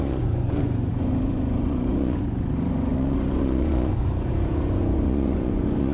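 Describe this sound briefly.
Dual-sport motorcycle engine ridden off-road, the throttle opening and closing so its pitch keeps rising and falling, with brief dips as it is backed off.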